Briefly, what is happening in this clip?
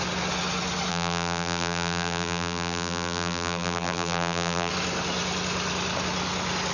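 The two radial piston engines of a Douglas DC-3 running as the aircraft taxis in.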